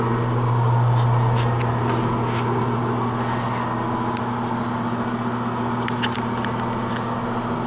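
Steady electric motor hum from shop machinery, with a few sharp clicks about five and a half seconds in.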